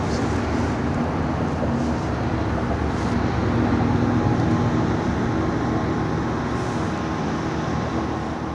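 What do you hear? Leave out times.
Steady road traffic noise from a bridge overhead.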